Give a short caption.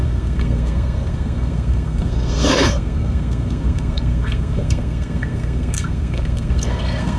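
A chihuahua chewing crumbly biscuit treat pieces, with faint scattered crunches and clicks.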